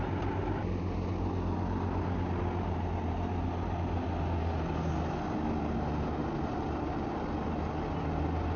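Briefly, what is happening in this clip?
Tractor engine running steadily under load, belt-driving an Al-Shehbaz wheat thresher whose spinning drum and fan add a continuous mechanical whir as wheat straw is threshed.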